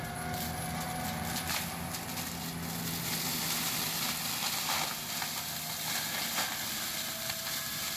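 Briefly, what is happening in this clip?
ASV RT-120 compact track loader running under load, its diesel engine and drum mulcher head grinding pine wood and brush into chips. A whine slowly rises and falls in pitch over a steady engine note, and the chipping noise swells and eases as the head bites in.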